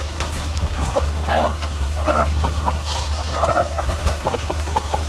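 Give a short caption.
A flock of hens clucking at feeding time.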